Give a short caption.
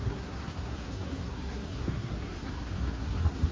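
Heavy rain pouring onto leafy trees.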